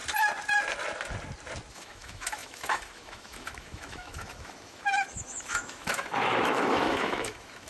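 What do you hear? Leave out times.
Trials bike hopping up boulders: irregular knocks and clicks of tyres and frame landing on rock.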